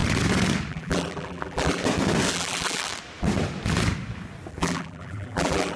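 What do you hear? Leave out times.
Aerial fireworks going off.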